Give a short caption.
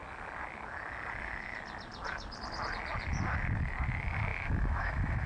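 Chorus of pool frogs calling, many overlapping croaking calls at once.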